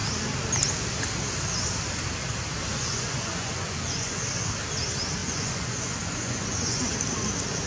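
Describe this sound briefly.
Outdoor ambience.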